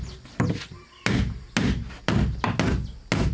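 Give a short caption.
Hammer driving nails into timber.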